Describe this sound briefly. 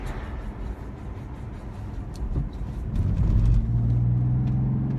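A small rock trapped between a BMW M3/M4's rear brake rotor and its dust shield, scraping and grinding as the wheel turns, heard from inside the cabin over road and engine noise.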